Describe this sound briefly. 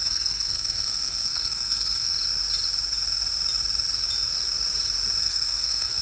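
Insects calling in a steady, unbroken high-pitched chorus.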